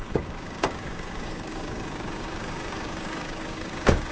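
Nissan ute's engine idling steadily, with two sharp clicks within the first second and a car door shutting with a thump about four seconds in.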